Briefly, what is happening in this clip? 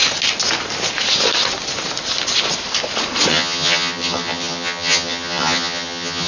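Newspaper crinkling and rustling under a Pembroke Welsh Corgi and her puppies as they play-wrestle on it, in irregular scrapes and crackles with a few sharper ones.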